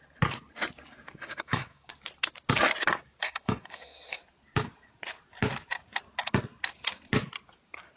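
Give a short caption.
A string of small clicks and knocks from coax cable, connector and radio being handled.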